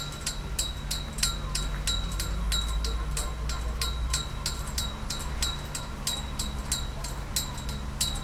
Riva, Pula, Chorwacja - flag poles
steel ropes drumming on flag poles in the wind (roland r-07)
Grad Pula, Istarska županija, Hrvatska, 19 September 2021, ~12:00